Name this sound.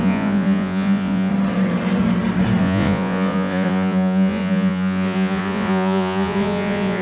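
race car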